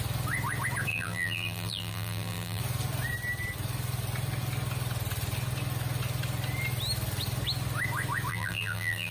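White-rumped shama (murai batu) singing two phrases, one near the start and one near the end, each a quick run of short falling notes followed by a few higher whistles, over a steady low hum.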